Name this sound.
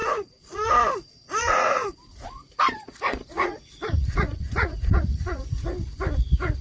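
pig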